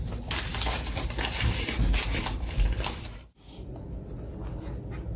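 Paper butter wrapper crinkling and tearing as it is peeled off the stick, with a few soft knocks. After an abrupt cut about three and a half seconds in, a silicone spatula scrapes faintly through flour and sugar in a glass bowl.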